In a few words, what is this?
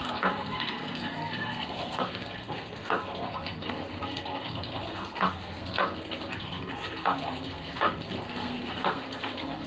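knife chopping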